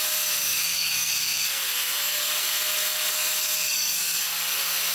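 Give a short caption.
Angle grinder grinding down the head of a steel seat-mounting bolt in a school bus floor. It runs continuously, the motor's whine sagging and recovering as the disc is pressed in and eased off, with a few brief let-ups.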